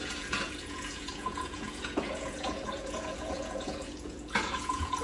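Kitchen tap running into a stainless-steel sink while a child rinses dishes under it, with a couple of light knocks, the sharpest about three-quarters of the way through.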